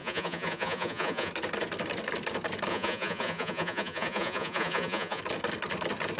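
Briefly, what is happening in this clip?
Exercise wheel spinning fast under a running Richardson's ground squirrel: a rapid, even clatter of clicks.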